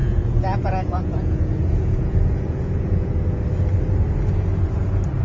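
Steady low rumble of road and engine noise inside a moving minivan's cabin, with a faint steady hum.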